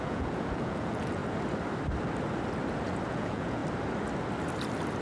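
Tree River water rushing steadily over rocks, with a brief low thump about two seconds in.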